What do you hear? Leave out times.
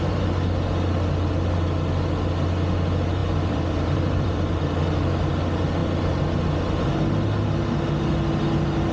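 Rocket kit plane's piston engine and propeller heard from inside the cockpit with rushing wind, through the approach and landing roll. The engine's pitch shifts down and up a few times as power is changed.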